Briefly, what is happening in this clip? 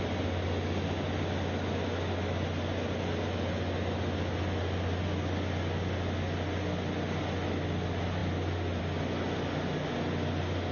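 Loram rail grinding train passing, its grinding stones on the rails making a loud, steady rushing grind over the low drone of its diesel engines.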